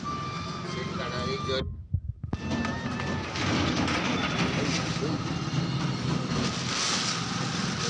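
Busy market street background: indistinct voices and traffic noise. The sound drops out briefly about one and a half seconds in, then comes back as a louder, hissier street noise.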